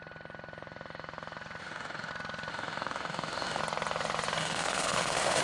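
Twin-turbine AH-64D Apache Longbow attack helicopter approaching and flying overhead, its rotor beat and turbine whine growing steadily louder. The pitch drops in the last two seconds as it passes.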